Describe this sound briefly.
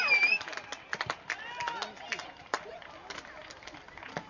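Several voices shouting and cheering as a goal is scored.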